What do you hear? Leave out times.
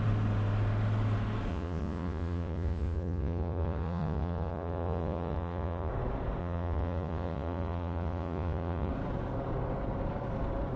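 Onboard sound of a VTOL fixed-wing drone in flight.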